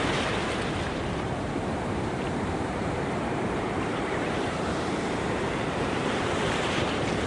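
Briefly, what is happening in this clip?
Surf breaking and washing around the angler, with wind rushing over the microphone.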